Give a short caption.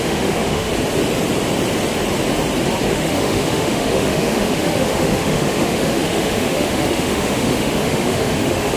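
Fast stream water rushing steadily over rocks and through small cascades close by.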